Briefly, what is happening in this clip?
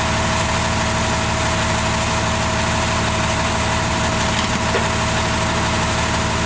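Tractor engine idling steadily, with a constant high whine running over its low note.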